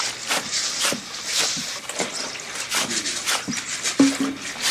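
Clothes being hand-scrubbed in a plastic washtub: a rhythmic rubbing, about two strokes a second. A brief low tone cuts in about three and a half seconds in.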